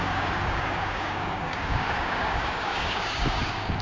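Steady rushing hiss of a bunch of racing road bikes passing close by: tyres on asphalt and the wind of the riders, with a few soft knocks near the end.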